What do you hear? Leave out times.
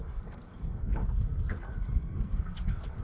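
Wind buffeting the microphone in a steady low rumble, with water lapping and light knocks against the hull of a small metal boat.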